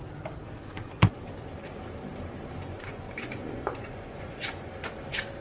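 Light metal clicks and taps as a tin of pork luncheon meat is handled and opened, over a steady low background hum, with one sharp knock about a second in.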